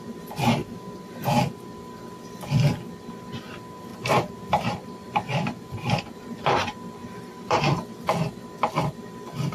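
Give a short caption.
Kitchen knife chopping sliced ham on a plastic cutting board.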